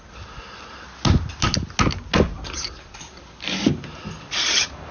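A wooden-handled ball starter is knocked four times in quick succession to drive a patched lead ball into the muzzle of a .50 calibre flintlock rifle. Two short scraping sounds follow.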